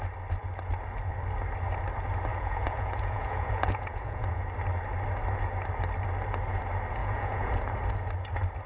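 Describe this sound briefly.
Bicycle ride on a wet paved path heard through a handlebar-mounted GoPro: a steady low rumble of wind and road vibration with tyre hiss and a few small clicks.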